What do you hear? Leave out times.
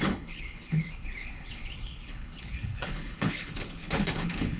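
A handful of sharp knocks from work on the gutter being fitted and pushed into line.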